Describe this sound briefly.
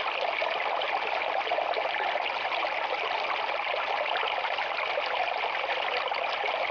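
Water pouring steadily from a plastic pipe onto rocks and into a shallow stony stream, a continuous splashing trickle.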